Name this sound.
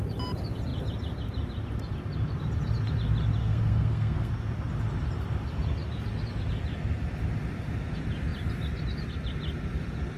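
outdoor ambience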